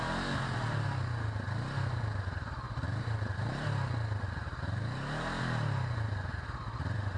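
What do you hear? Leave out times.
Honda CBR500R's 471cc liquid-cooled parallel-twin engine revved again and again while standing.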